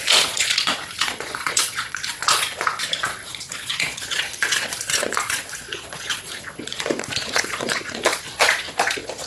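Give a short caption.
A dog crunching and chewing pieces of raw carrot.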